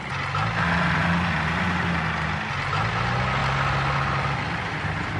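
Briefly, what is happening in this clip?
Tractor engine running, a low-pitched steady engine note whose pitch wavers slightly.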